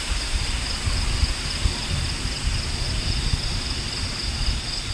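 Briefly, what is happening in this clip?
Steady high-pitched drone of insects, with wind rumbling and buffeting on the microphone underneath.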